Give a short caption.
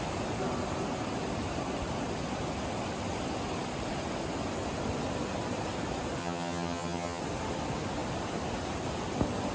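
Fast mountain stream in spate rushing over boulders: a loud, steady rush of white water.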